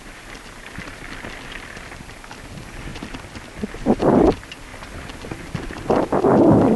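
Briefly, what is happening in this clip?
Mountain bike clattering over rocky, rooty singletrack as heard from a rider-mounted camera: an irregular run of knocks and rattles from tyres, frame and mount.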